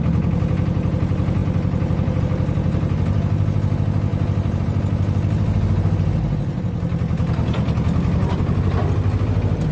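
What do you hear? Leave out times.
Ursus C-330 tractor's two-cylinder air-cooled diesel running steadily in third gear while pulling a manure spreader, heard from inside the cab.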